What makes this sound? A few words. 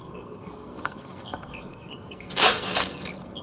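outdoor ambience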